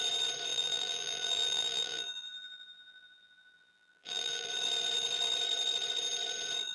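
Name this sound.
telephone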